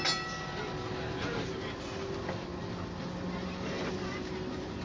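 NZH blue museum tram A327+B303 running along street track, heard from inside: a steady low rumble of wheels on rail with a faint motor hum. Right at the start come two sharp metallic clangs that ring on briefly.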